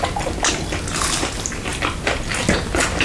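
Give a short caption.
People biting into and chewing crispy fried chicken wings: faint, irregular crunches and crackles of the fried coating.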